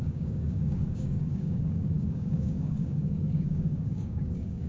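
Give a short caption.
Pesa Foxtrot tram running at steady speed, heard from inside the car: a continuous low rumble of wheels on rails and the running gear, with a few faint light ticks.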